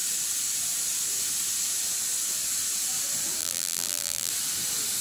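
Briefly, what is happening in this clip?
Four-head extrusion blow molding machine running, with a steady, even hiss.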